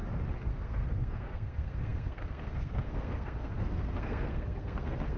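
Low, steady wind rumble buffeting a helmet-mounted camera's microphone, with faint rattles and ticks from a mountain bike riding over the trail.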